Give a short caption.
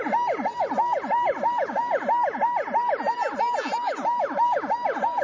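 Emergency vehicle siren in a fast yelp.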